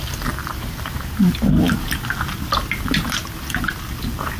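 A whole catfish being scrubbed with a wet sponge and fingers in a baking dish: irregular wet squelching and small clicks, with one soft thump just under two seconds in.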